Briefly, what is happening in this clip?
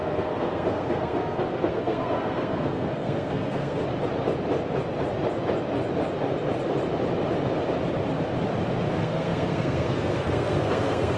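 Passenger train rolling across a steel girder trestle bridge.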